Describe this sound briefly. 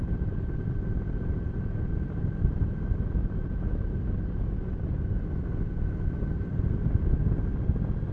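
Motorcycle engine and wind rush at steady cruising speed, heard through an onboard camera.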